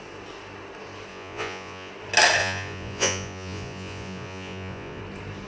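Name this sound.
cooking pot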